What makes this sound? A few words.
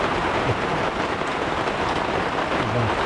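rain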